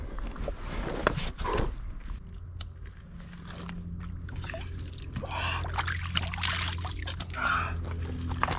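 Hands dipping and splashing in a shallow creek, water sloshing and trickling, loudest from about six to eight seconds in. A few footsteps come first.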